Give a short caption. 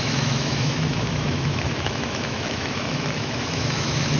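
Floodwater rushing steadily down a paved, stone-walled flood channel, filled to the brim after heavy rain.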